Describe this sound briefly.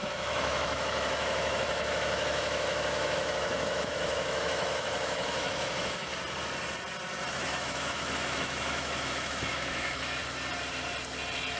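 Fiat 110-90 tractor's diesel engine running steadily as it pulls a Claas Liner rotary hay rake through cut hay.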